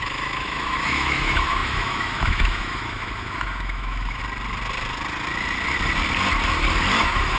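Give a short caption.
Motocross bike engine being ridden hard, revving up and backing off over and over.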